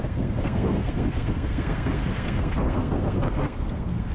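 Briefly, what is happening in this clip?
Wind buffeting the microphone of a camera riding on a mountain bike at speed down a rocky dirt trail, mixed with the rumble of the tyres and frequent knocks and rattles of the bike over rough ground.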